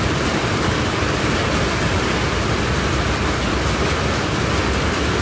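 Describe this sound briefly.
Heavy rain pouring into a muddy, flooded puddle.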